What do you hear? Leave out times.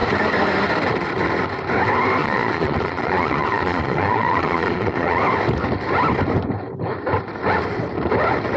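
Onboard sound of a Serpent SDX4 4wd electric RC buggy racing. The brushless motor and geared drivetrain whine rises and falls with the throttle over the rumble of tyres on artificial turf.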